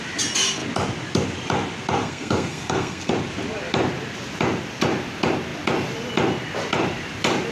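A heavy butcher's cleaver chopping mutton on a round wooden chopping block, in a steady run of chops about two and a half a second, starting about a second in.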